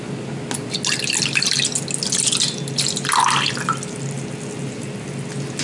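Milk poured in a thin stream into a small enamel saucepan, splashing for about two seconds, with a louder splash about three seconds in as the pour ends.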